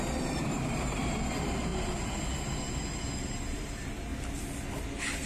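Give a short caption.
Alstom Citadis 405 tram approaching and braking into a stop.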